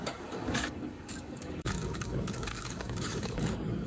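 Hammer knocking on a steel stove part clamped in a bench jig: a few sharp metal knocks, the loudest about two seconds in, over steady factory background noise.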